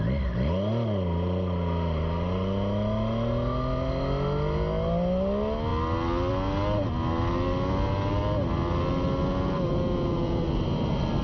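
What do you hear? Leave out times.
Triumph Street Triple 765 RS inline three-cylinder engine through a loud Yoshimura Alpha T exhaust, pulling away from a standstill and accelerating hard.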